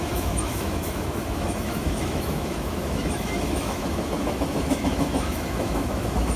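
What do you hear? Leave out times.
Long freight train of autorack cars rolling past close by: a steady low rumble and rattle of the cars.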